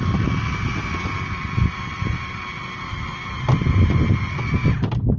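Electric fishing reel motor winding in line: a steady whine that stops about four and a half seconds in and spins up again with a rising pitch near the end, with a few knocks against the boat.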